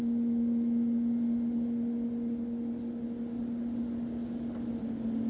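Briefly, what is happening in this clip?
Steady, loud low mechanical hum: a motor or engine running at a constant pitch.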